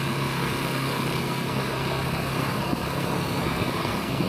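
Small motorcycle engine running steadily as it rides along at low speed.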